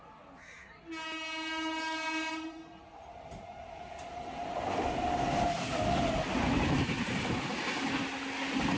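A train horn gives one long blast about half a second in. Then the Yesvantpur-Howrah Superfast Express passes on the adjacent track, its coaches' wheels rushing and clattering over the rails, growing loud from about three and a half seconds in and staying loud.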